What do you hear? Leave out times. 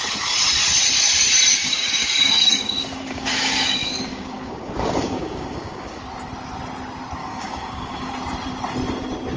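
Frecciarossa ETR500 high-speed electric train pulling out of the station.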